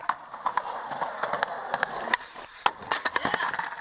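Skateboard wheels rolling on rough asphalt, with a string of sharp clacks and knocks from the board, the loudest nearly three seconds in, as the rider goes down and slams onto the pavement.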